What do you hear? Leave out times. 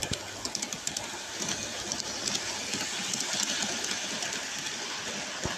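Garden-scale live-steam train running along its track, heard from aboard a carriage.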